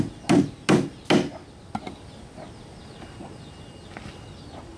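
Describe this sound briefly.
A blade chopping.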